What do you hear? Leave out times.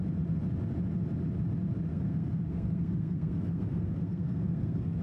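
Steady in-cabin drone of a Boeing 787-8 airliner climbing after takeoff: engine and airflow noise heard through the fuselage as an even, unchanging low rumble.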